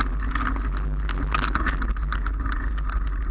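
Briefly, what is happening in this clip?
Steady, loud ride noise from a bicycle moving over brick paving: the knobby tyre rumbling on the pavers, with heavy wind buffeting on the bike-mounted camera's microphone.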